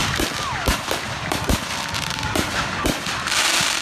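Consumer fireworks going off: a quick, irregular run of sharp bangs as aerial shells burst, about ten in four seconds. Near the end comes a loud hissing rush as another shot climbs trailing sparks.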